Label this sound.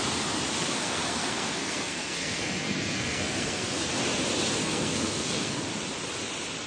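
sea waves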